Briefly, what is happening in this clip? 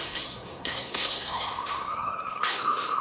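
Steel tape measure being pulled out of its case in several strokes, each pull a rasping slide of the blade.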